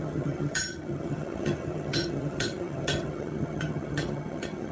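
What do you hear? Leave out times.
Hand hammer forging on an anvil.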